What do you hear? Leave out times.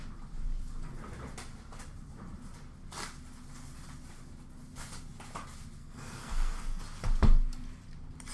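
Foil packs of Upper Deck hockey cards being torn open and their wrappers crinkled, with cards and packs handled on a counter in irregular rustles and clicks.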